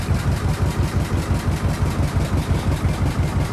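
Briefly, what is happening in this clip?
Tour boat's engine running steadily as the boat moves along the river.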